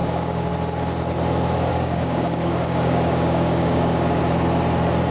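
Light aircraft's engine and propeller droning steadily in cruise, heard from inside the cabin; it gets slightly louder about two and a half seconds in.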